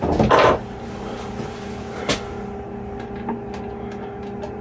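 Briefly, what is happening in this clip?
Hand-tool and hardware handling noises while a bracket is tightened.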